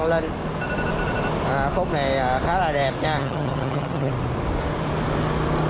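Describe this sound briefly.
Steady wind and road noise from a motor scooter riding in city traffic.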